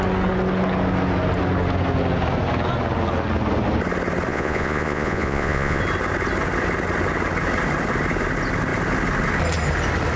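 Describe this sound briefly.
Military Humvee's diesel engine running as the truck passes.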